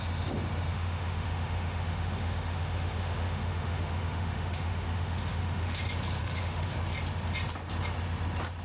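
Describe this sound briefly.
Heavy diesel engines running steadily at idle, a low even drone, with sharp metallic clinks now and then from lifting chains and rail track being handled.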